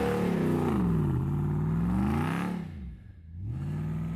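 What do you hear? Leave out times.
6.4-litre HEMI V8 of a Ram 2500 Power Wagon revving hard as the truck accelerates on snow, with the tyres spinning and throwing snow.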